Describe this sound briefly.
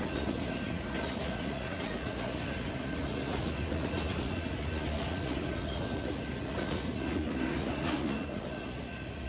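Intermodal freight train's double-stack well cars rolling past steadily: a continuous rumble of steel wheels on rail.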